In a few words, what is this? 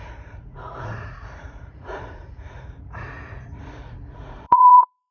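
breathing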